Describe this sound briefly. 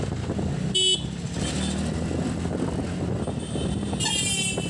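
Wind and road rumble of a TVS NTorq 125 scooter riding along a road, steady throughout.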